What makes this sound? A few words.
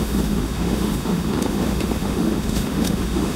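cat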